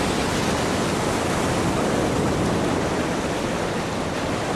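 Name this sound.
underwater surf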